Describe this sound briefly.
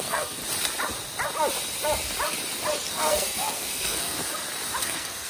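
Hog dogs, black mouth curs, barking over and over in short sharp barks, the steady bark of dogs baying a hog.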